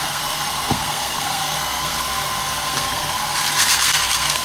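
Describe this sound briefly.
Santoker Q5 coffee roaster running with a steady hum.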